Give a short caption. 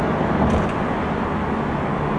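The four-cylinder diesel of a 2015 Mercedes C220d, heard from inside the cabin while driving in city traffic, over steady road and tyre noise.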